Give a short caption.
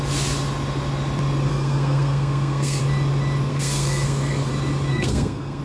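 Vienna U-Bahn SGP Type U2 car standing at a platform, its equipment giving a steady low hum with a few short hisses of air.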